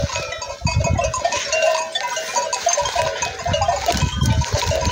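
Flock of sheep and goats, heard faintly: scattered bleats, with the small bells on the animals clinking.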